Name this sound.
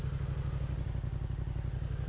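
motorcycle engine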